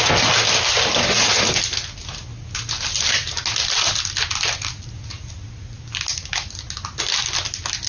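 Plastic wrappers of Hostess snack cakes crinkling as they are handled and set down, in a string of short bursts separated by brief lulls.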